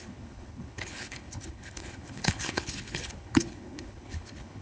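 Paintbrush handle clicking and scraping against a clear plastic cup while working a string through wet acrylic paint: scattered light taps, with one sharper click past the middle.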